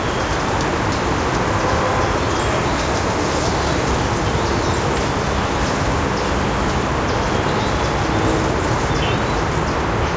Medellin City Atmosphere Stereo
Ambience o atmosphere from Medellin with cars passing by and the city-noise Stereo. Recorded with Zoom H3-VR.
Atmosphere, City-Sound, Urban, Ambience, City-Noise